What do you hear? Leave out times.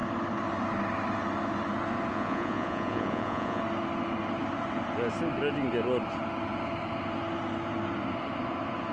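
Shantui motor grader's diesel engine running at a steady speed close by as it grades a dirt road, a loud drone holding one pitch.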